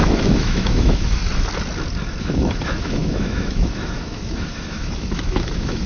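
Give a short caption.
Mountain bike ridden down a dirt forest singletrack: tyres on the ground, rattles and knocks from the bike, and wind rushing over the handlebar camera's microphone.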